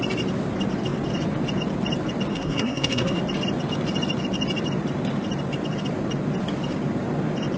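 Steady low running noise of a vehicle's engine and tyres heard inside the cabin while it drives slowly up an icy road, with a faint high chirping that repeats on and off over it.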